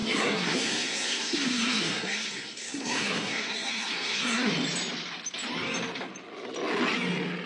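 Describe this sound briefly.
A large dog snarling and roaring.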